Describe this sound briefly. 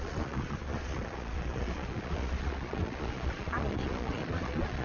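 Wind buffeting the microphone over the steady rush of a motor cruiser's bow wave hissing along the hull as the boat runs at speed across open water.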